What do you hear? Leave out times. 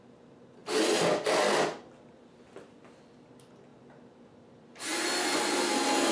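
Cordless drill driving 1¼-inch drywall screws into redwood boards in four short runs.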